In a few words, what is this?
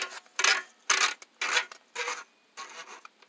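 plastic threads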